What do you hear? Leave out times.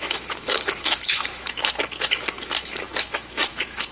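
Mouthful of battered fried pork in kimchi sweet-and-sour sauce with melted cheese being chewed: irregular wet crunches, smacks and bites.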